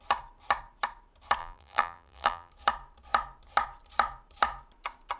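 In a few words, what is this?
knife chopping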